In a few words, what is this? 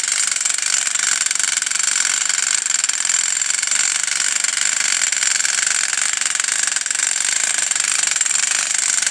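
jackhammer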